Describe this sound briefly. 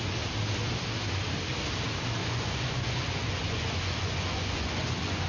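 Steady rain falling on a wet street.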